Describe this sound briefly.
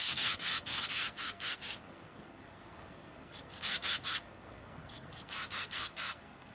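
Swallow nestlings in a mud nest calling to be fed.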